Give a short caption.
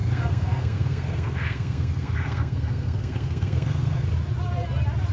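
Small motorbike and scooter engines running at low speed close by, a steady low rumble, mixed with the scattered voices of many people talking.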